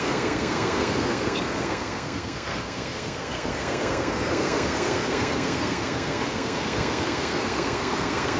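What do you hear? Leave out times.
Sea surf: waves washing and breaking in a continuous rush that swells and eases a little.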